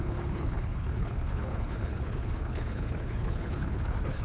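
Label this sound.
forklift engine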